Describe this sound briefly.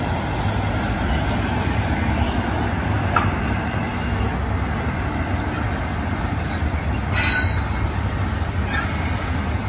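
Union Pacific double-stack intermodal train rolling across a railroad bridge: a steady low rumble of the container cars' wheels.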